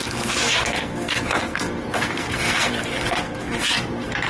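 Rustling and a series of small irregular clicks and knocks as the contents of a diamond painting toolkit are taken out and handled: small plastic tools and packaging.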